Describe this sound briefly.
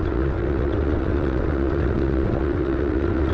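Car driving at low speed, with a steady low rumble of road and engine noise.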